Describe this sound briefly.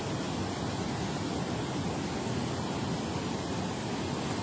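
Steady rush of water pouring through a dam spillway, an even, unbroken noise with no pauses.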